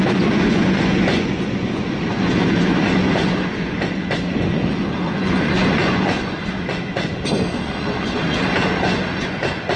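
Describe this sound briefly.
Chinese-built passenger coaches rolling past close by, their wheels clacking in a steady rhythm over the rail joints.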